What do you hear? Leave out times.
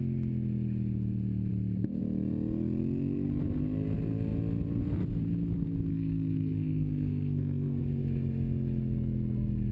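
Motorcycle engine heard from on board while riding.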